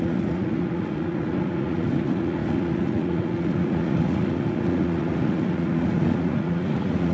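Steady road and wind noise of a car cruising at highway speed, heard from inside the cabin, with a constant droning hum.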